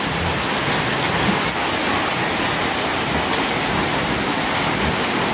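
Steady rain falling, an even hiss with faint scattered drop ticks.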